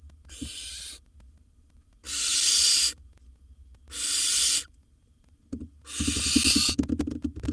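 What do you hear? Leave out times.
Barn owl hissing calls.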